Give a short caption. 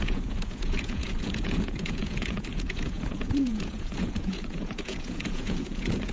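Bicycle and Burley Solo trailer riding over a rough, bumpy gravel and grass path: tyres crunching and the trailer frame and hitch clattering with constant small jolts.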